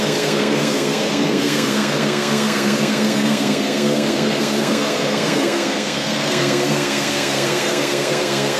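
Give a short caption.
Stihl pressure washer running steadily, its motor and pump humming under load while the water jet hisses against a slatted pig-pen floor.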